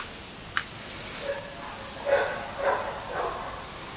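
A dog barking: three short barks about half a second apart, a little past halfway through.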